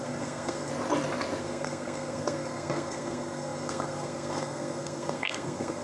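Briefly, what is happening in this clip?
Close-up eating sounds of fried pork cheek being chewed and bitten.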